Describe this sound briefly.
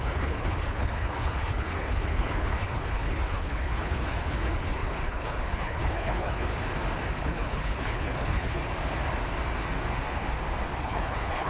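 Boeing 787-9 Dreamliner's twin jet engines at takeoff power: a loud, steady deep rumble with a hiss as the airliner lifts off and climbs away.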